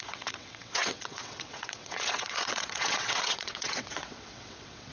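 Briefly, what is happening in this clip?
A plastic parts bag being handled and torn open by hand.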